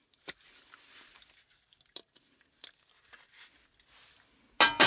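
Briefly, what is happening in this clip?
Small metal camping gear being handled: a folding canister stove and its parts clinking and knocking, with a few clinks that ring briefly. Nylon stuff sacks rustle in between.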